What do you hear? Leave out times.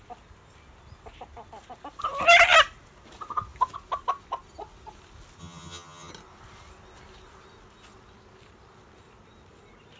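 Chicken clucking in a quickening run of short notes.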